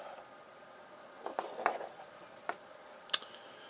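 Small black metal radio case handled during reassembly: a few faint scrapes and light ticks of its parts sliding and seating together, then one sharp click a little over three seconds in.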